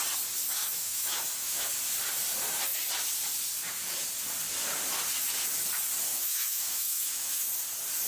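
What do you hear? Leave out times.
Hand-held hose nozzle hissing as it is played over the car's front bumper and bonnet. The hiss keeps swelling and fading as the spray moves.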